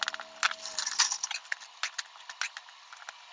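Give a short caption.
Kitchen knife cutting daikon radish peel into thin strips on a wooden cutting board.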